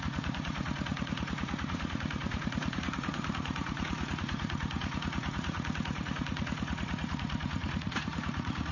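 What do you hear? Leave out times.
Single-cylinder diesel engine of a two-wheel walking tractor chugging steadily while it works its cage wheels through a muddy rice paddy.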